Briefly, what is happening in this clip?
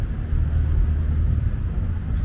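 Steady low rumble of road traffic, with a vehicle engine running close by.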